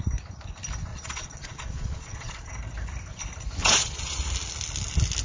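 Wind buffeting the microphone, making an uneven low rumble, with a brief loud rush of noise about three and a half seconds in.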